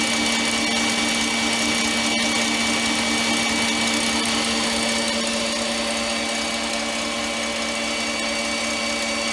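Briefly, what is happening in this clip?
KitchenAid bowl-lift stand mixer running steadily on high speed, its wire whisk beating egg whites and sugar into a stiff meringue: a constant motor hum with a steady whine.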